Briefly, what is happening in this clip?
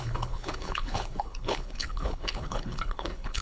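Close-miked chewing and crunching of food: a dense run of small wet crunches and mouth clicks.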